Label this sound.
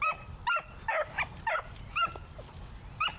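dog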